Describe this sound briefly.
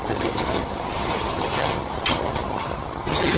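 Potting compost being handled and pressed into plastic tubs by gloved hands: rustling.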